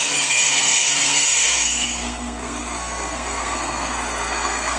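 Angle grinder grinding down welds on steel, a steady grind with a high whine. About two and a half seconds in it falls away to a quieter, lower steady hum.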